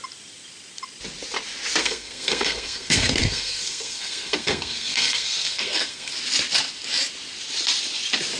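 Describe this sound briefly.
Camera handling noise: rustling and scattered knocks as the camera is moved about and rubs against clothing.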